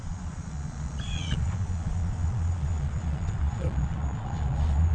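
Steady high-pitched insect trilling over a constant low rumble, with a short high chirp about a second in.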